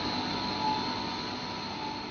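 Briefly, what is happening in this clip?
Wide-format banner printer running.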